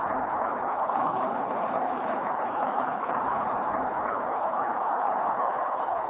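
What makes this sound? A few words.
ambient drone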